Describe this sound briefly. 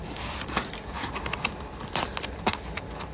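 Fingers and a fingernail picking and scratching at a stuck sticker and its residue on a plastic DVD case. Faint scratching with scattered small clicks and taps.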